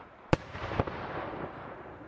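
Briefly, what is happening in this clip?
Aerial fireworks shells bursting.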